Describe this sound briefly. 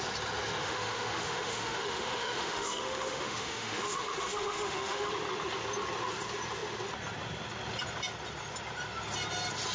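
Komatsu crawler bulldozer's diesel engine running steadily under load as the dozer pushes loose stone and soil, with scattered sharp clanks and knocks from its tracks and the rocks.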